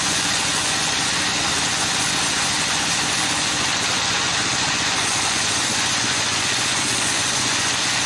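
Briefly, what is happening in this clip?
Band sawmill running steadily, its blade sawing through a teak log.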